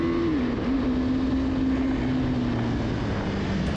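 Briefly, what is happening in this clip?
KTM Duke 390's single-cylinder engine pulling hard.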